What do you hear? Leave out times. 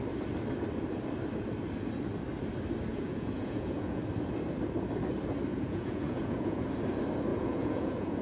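Freight train cars rolling past at speed: a steady rumble and clatter of steel wheels on rail from a string of ballast hopper cars.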